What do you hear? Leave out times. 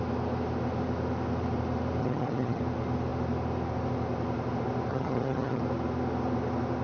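Esqual VM-1 light sport airplane's engine and propeller brought up to full power for takeoff.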